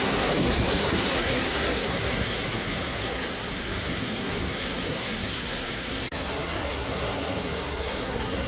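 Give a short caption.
Loud, steady rushing of a mountain river, with gusty wind buffeting the microphone.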